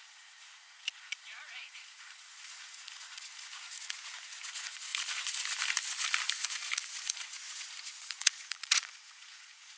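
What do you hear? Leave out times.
A horse galloping past on grass.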